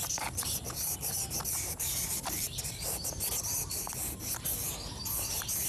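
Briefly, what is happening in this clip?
Very fine sandpaper rubbed inside the bore of a Honda City clutch master cylinder in quick, irregular rasping strokes, lightly scouring dirt off the cylinder wall, with a few sharp clicks of the metal body.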